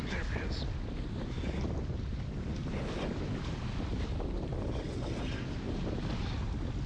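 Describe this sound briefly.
Steady wind buffeting the microphone in a loud low rumble, with choppy water lapping and splashing against a kayak hull.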